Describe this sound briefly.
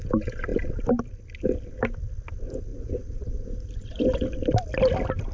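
Muffled underwater sound from a camera held beneath the surface: a low rumble of moving water, with many scattered sharp clicks and knocks.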